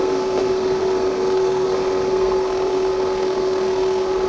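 Steady electrical hum: one constant mid-pitched tone with fainter higher tones over a low hiss, unchanging throughout.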